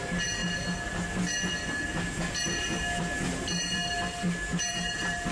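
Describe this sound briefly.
Disneyland Railroad steam locomotive approaching and passing.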